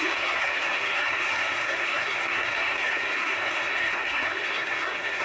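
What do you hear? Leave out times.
A crowd of military service members applauding steadily.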